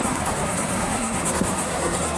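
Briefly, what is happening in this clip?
Pencil and coloured pencil scratching and rubbing on paper while shading a drawing, over a steady low hum.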